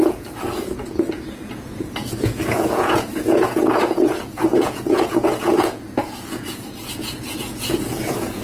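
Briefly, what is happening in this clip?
A black spatula stirring and scraping through a whole-wheat flour mixture in a stainless steel pot, in repeated strokes against the metal.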